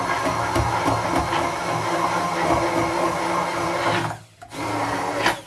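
Small electric blender's motor running steadily as it purees a thick walnut sauce of nuts, bread, milk and olive oil. It cuts out for a moment a little past three and a half seconds in, then runs again briefly.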